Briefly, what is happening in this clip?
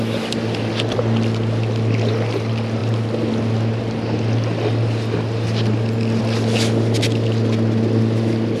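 Boat motor running steadily, a constant low hum, over rushing river water and wind on the microphone. Faint ticks come from a spinning reel being cranked in.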